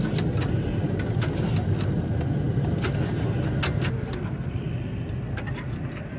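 Hand-lever cast-iron french-fry cutter pressing potatoes through its blade grid: a run of sharp metallic clacks and snaps, the loudest about three and a half seconds in. A steady low engine rumble runs underneath.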